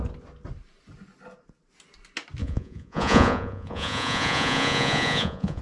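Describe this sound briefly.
Cordless drill driving screws through a sheet-metal heat shield into a wooden wall.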